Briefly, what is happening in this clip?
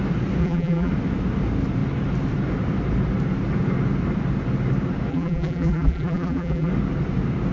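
Car cruising at a steady speed: an even, unbroken rumble of engine and tyre road noise, heard from on board the car.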